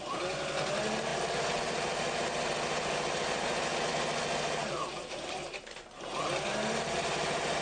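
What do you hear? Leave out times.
Electric sewing machine stitching tarp in three long steady runs.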